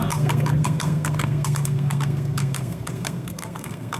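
A ridden horse's hooves striking an asphalt road in a quick, closely spaced run of sharp hoofbeats. A steady low hum runs underneath and stops about three-quarters of the way through.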